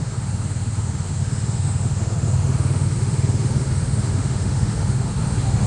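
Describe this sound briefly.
A motor vehicle engine running.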